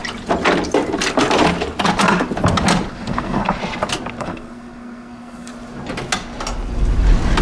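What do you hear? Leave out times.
Elevator doors sliding open with a quick run of mechanical clicks and rattles.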